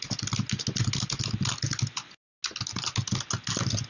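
Typing on a computer keyboard, keys clicking rapidly in quick runs, broken once by a short dead-silent gap a little past halfway.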